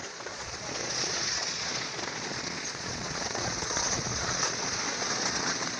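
Skis sliding over packed snow: a steady, crackling hiss that grows a little louder about half a second in.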